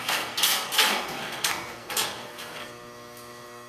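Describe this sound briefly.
Loose metal hardware and parts clinking and rattling as they are handled in cardboard boxes, over a steady electrical hum.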